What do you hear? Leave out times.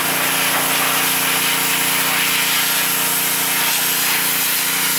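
Pressure washer running steadily under a loud, continuous hiss of its high-pressure water jet blasting the car's rear window and trim.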